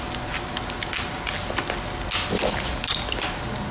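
Close-miked chewing of fruit: soft, irregular wet crunches and mouth clicks, with the loudest few crunches a little past halfway.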